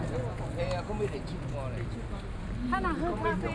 碧湖公園, Taipei City - walking in the Park
walking in the Park, Aircraft flying through, Many people are walking and jogging
Neihu District, Taipei City, Taiwan, 5 May 2014